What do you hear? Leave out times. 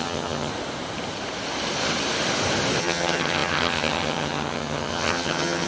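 Sea surf: waves breaking and washing ashore.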